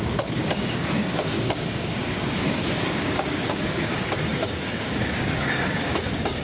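Freight train of open-top wagons rolling past at close range: a steady rumble of steel wheels on rail with sharp clickety-clack clicks as the wheels cross the rail joints.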